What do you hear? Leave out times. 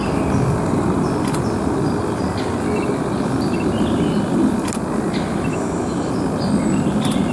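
Outdoor ambience.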